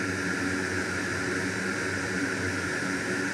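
A steady whooshing air noise with a faint low hum, as from a fan running at the workbench, unchanging throughout.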